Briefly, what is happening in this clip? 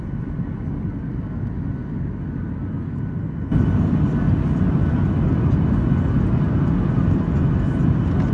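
Steady drone of a Boeing 737-800's CFM56-7B turbofan engines and airflow, heard inside the passenger cabin.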